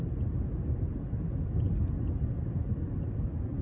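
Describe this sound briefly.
Steady low rumble of a car driving, engine and road noise, with a few faint clicks.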